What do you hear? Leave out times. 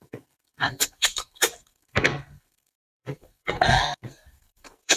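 Close-miked mouth sounds of someone eating amala and black soup with fish by hand: wet smacking, chewing and sucking, in irregular short smacks and clicks with brief gaps between them.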